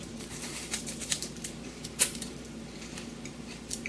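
Chewing a puffed corn Umaibo stick: light, irregular crunches and crackles, an airy rather than hard crunch, with the loudest crunch about two seconds in.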